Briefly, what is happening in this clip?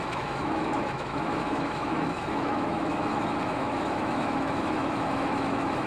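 Ford 3600 tractor engine running steadily as the tractor drives along, heard from the driver's seat.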